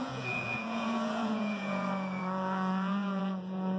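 Rally car engine held at high, nearly steady revs while the car slides through a turn, with a thin high tyre squeal for a couple of seconds.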